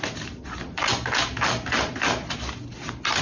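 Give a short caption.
Tarot cards being shuffled by hand.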